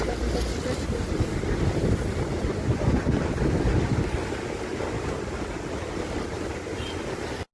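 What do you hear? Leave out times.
Inside a moving car.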